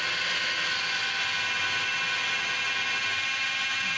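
Makita 750-watt die grinder, serving as the spindle of a homemade CNC milling machine, running at speed with a steady whine of several tones while the machine mills an aluminium plate.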